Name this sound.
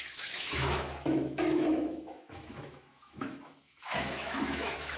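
pouring water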